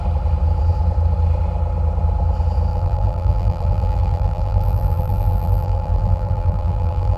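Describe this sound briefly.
Catamaran water bus's engines running steadily under way: a constant deep drone with a steady hum above it, unchanging in pitch.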